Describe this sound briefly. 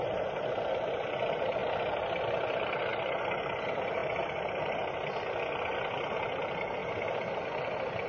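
Sound-fitted model diesel locomotive's engine sound, a steady diesel rumble played through the model's small speaker, easing off slightly over the stretch.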